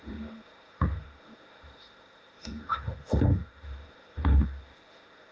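Sneakers handled and set down on a wooden tabletop: the soles knock against the wood about half a second in, then twice more in the second half, with smaller taps between.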